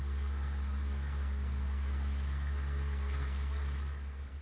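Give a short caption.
Outboard motor running as the boat gets under way, with a steady low drone.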